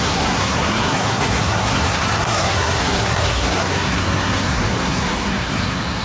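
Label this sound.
ambient noise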